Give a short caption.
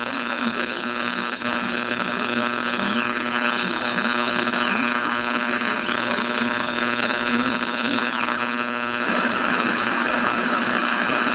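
Din of a large crowd heard through an old, noisy recording with a steady electrical hum.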